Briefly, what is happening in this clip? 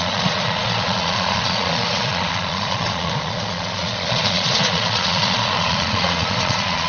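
New Holland T7.210's six-cylinder diesel running steadily under load as it pulls a Massey Ferguson 186 square baler baling straw, with the baler's mechanism clattering along.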